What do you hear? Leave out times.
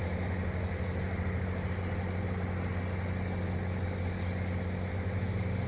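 A vehicle engine idling with a steady low hum.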